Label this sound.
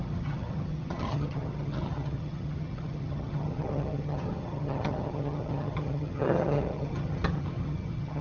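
lift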